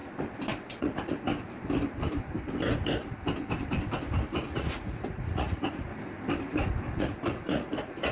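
Sheets of non-woven fusible interfacing rustling and crinkling as they are handled, folded and smoothed by hand over fabric on a table, with scattered small scratches and taps.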